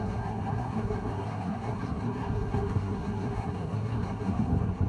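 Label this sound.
steam whistle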